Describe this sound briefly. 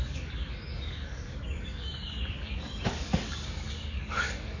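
Outdoor ambience.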